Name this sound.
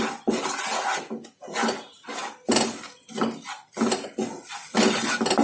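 spatula stirring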